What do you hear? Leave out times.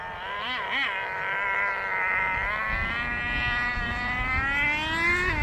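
HPI Nitro Star T-15 glow engine of a 1/10 nitro RC touring car running at high revs. Its whine climbs in pitch and grows louder as the car approaches.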